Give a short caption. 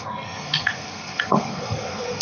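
Computer mouse clicking.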